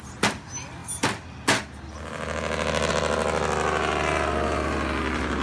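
Four sharp knife chops on a cutting board as meat is cut, then a heavy truck's engine running as it passes on the road, rising about two seconds in and staying loud and steady.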